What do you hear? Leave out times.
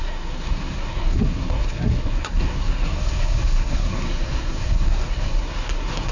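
Rain pattering on a car's roof and windshield, heard from inside the cabin over the low hum of the Honda Brio hatchback.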